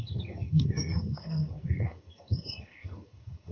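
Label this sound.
bird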